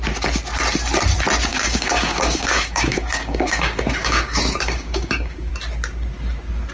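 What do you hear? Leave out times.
Ice cubes clinking and rattling inside stainless steel insulated tumblers as they are handled and tipped.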